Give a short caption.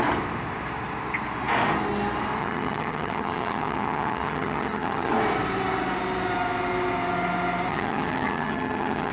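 Truck engine running with the hydraulics of a Builtrite 88-TM truck-mounted grapple loader working.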